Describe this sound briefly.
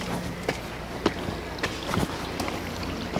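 Steady hum with water trickling from a swimming pool's rock water feature, broken by scattered sharp clicks of footsteps on the stone deck.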